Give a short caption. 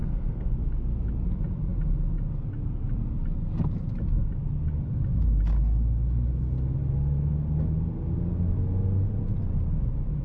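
Cabin sound of a Mazda 5's 2.0-litre four-cylinder petrol engine and tyres on the road at a steady cruise.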